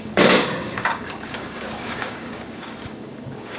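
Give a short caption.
Irregular knocks and clatters of a plastic mixing bowl on the stovetop as bunches of Egyptian onion stalks are handled in it.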